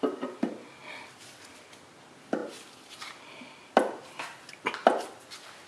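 Scattered sharp metal clinks and knocks of an aluminium cylinder head and its parts being handled and settled on a small-block Chevy V8 block. The clinks come in a quick cluster at first; the loudest are about three and a half and four and a half seconds in.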